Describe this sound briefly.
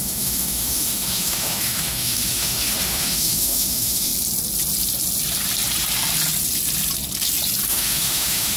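A jet of water spraying steadily and splashing onto the wet concrete floor and the shallow water of a nearly drained fish pond.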